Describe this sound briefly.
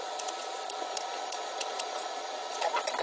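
Kitchen knife cutting liver into cubes on a bamboo cutting board: irregular sharp taps of the blade on the wood.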